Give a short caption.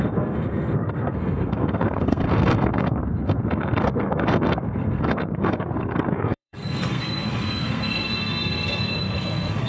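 Wind rushing over the microphone with road and traffic noise from a moving two-wheeler, broken by several sudden cuts to silence where short clips are joined.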